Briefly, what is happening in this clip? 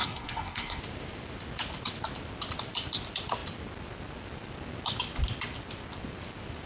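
Typing on a computer keyboard.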